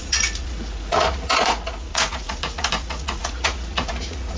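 Sharp clicks and taps of a Phillips screwdriver and gloved hands on the plastic case of a Bose Wave CD radio as a screw is worked out. A few loud clicks come between one and two seconds in, then lighter ticks follow.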